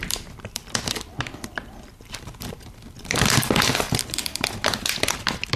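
Crinkly plastic bag of Doritos chips rustling as it is handled: a few scattered crackles, a louder burst of crinkling a little over two and a half seconds in, then more scattered crackles.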